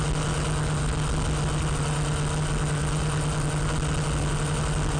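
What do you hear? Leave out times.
Quadcopter drone's electric motors and propellers heard through its own onboard microphone: a loud, steady hum with one strong low tone over a hiss of propeller wash, unchanging while the drone flies.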